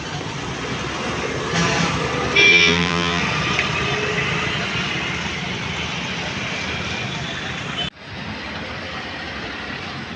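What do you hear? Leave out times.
Road traffic passing steadily.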